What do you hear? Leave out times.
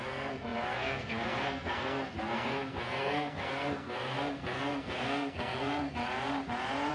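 Nissan 350Z doing donuts.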